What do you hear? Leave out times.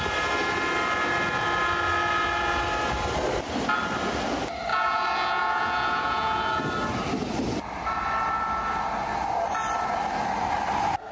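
Japanese electric commuter trains sounding their horns in a run of separate clips.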